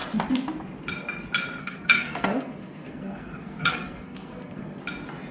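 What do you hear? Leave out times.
Cutlery and dishes clinking at the table: a string of separate clinks, several ringing briefly.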